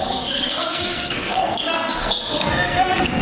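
Live sound of an indoor basketball game: the ball bouncing, short high squeaks from sneakers on the hardwood, and players' voices, echoing in a gym hall.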